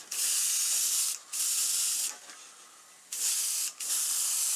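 Airbrush spraying pearl white paint: a high hiss of air in several bursts as the trigger is pressed and let go, with short breaks and a pause of about a second just past the middle.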